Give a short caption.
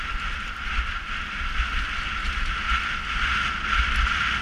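Mountain bike descending a dirt track at speed: a steady rush of rolling tyre and bike noise.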